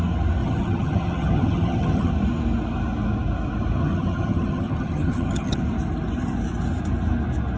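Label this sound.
rumble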